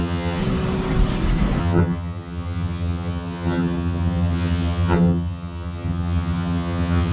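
Steady truck noise with three sharp thumps about a second and a half apart.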